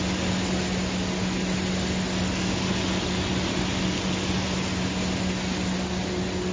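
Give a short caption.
Industrial blade shredder for plastic running under load, with water spraying through the chute: a constant, loud motor hum under a steady noisy rush.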